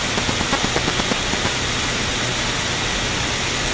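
A steady hiss, with a short run of light taps and scrapes in the first second and a half: a spoon scooping cooked ground-meat filling out of a frying pan and spreading it over potato slices in a baking dish.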